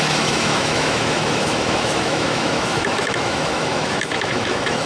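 Steady noise of a passing vehicle dying away, with a few short sharp clicks scattered through, the loudest about four seconds in.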